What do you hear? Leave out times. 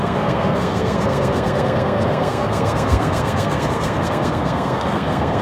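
Steady outdoor urban background rumble of distant traffic.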